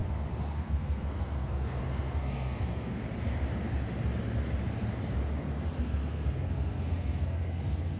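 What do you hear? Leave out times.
Steady jet engine noise from aircraft on the airfield, mixed with wind buffeting the microphone as a heavy rumble.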